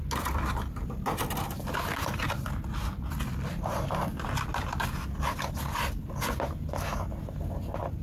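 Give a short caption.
Stiff clear plastic packaging and its cardboard insert being opened and handled by gloved hands, with irregular crackling, clicking and scraping throughout.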